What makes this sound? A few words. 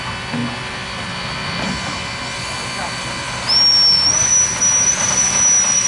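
steam locomotive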